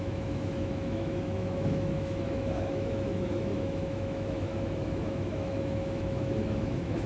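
Steady mechanical hum with a single steady tone that stops near the end.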